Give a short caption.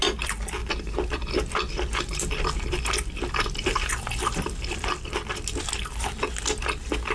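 Close-miked eating sounds: wet, sticky handling and peeling of butter-sauce-coated boiled shrimp by gloved hands over a glass dish, with chewing, made up of dense irregular clicks and crackles.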